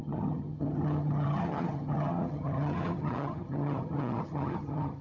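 Rock bouncer buggy's engine revving hard, its pitch rising and falling over and over as the throttle is worked on the climb up a steep rock face.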